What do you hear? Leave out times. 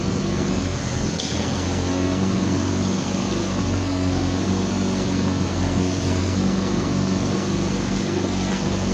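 Steady machine hum with a low drone that wavers in strength, and a few faint clicks.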